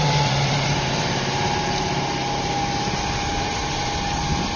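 Kubota compact tractor's diesel engine running steadily as it pulls a trailer heaped with sugarcane; its low drone fades a little over two and a half seconds in.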